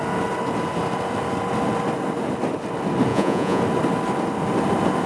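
Motorcycle riding at a steady speed: even engine and wind noise with a faint steady hum.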